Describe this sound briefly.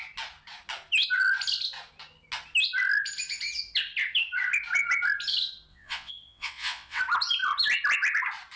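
White-rumped shama (murai batu) singing loudly: fast, varied phrases of whistles mixed with rapid rattling notes, broken by a few short pauses.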